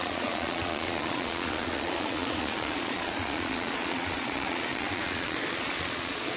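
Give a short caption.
Small mountain stream rushing steadily as it splashes and spills over rocks into shallow water.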